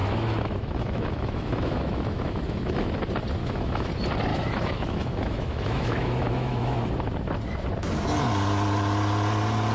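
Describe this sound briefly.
Race vehicle engine running hard and revving, its pitch climbing as it accelerates.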